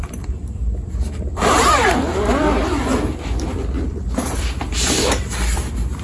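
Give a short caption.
Zippers on a soft-shell saxophone case being pulled open in several strokes.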